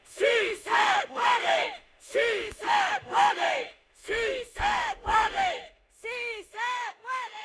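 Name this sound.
crowd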